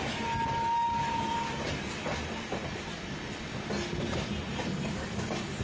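Passenger train coaches rolling round a tight curve, heard from an open coach doorway: a steady rumble with irregular clicks and knocks from the wheels on the track. A brief thin squeal comes about half a second in, and a heavy knock near the end.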